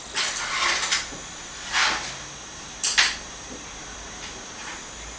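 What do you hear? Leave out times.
Hands handling things on a tabletop: a longer rustling scrape.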